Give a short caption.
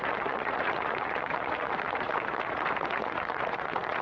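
Steady hubbub of a large crowd: many voices and claps blending into one dense noise.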